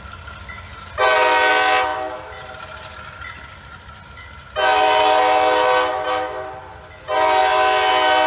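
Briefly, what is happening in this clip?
Diesel locomotives rumbling past close by, the engine and wheel noise slowly fading as they move off.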